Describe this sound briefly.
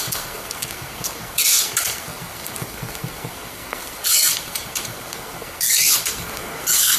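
Screw being twisted by hand screwdriver into the tight hole of a rubber suction cup, squeaking in about six short, high bursts as each push-and-twist forces the threads into the rubber.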